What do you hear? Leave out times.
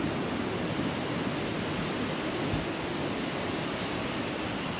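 Waterfalls pouring and water rushing around a river-rapids raft: a loud, steady rush of water.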